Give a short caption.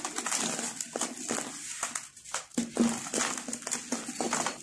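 Dry sand-cement chunks crushed and crumbled by hand in a plastic tub: repeated bursts of gritty crunching and crackling as pieces break and powder and grit trickle down.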